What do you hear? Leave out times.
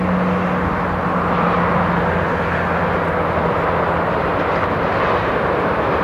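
Steady rumble of an approaching train blending with distant motorway traffic, with a faint low steady hum underneath.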